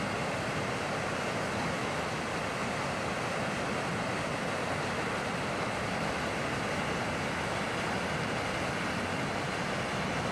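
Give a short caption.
Muddy floodwater of a monsoon-swollen desert creek rushing past in a steady, even wash of noise.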